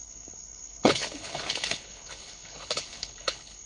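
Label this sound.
harvesting chisel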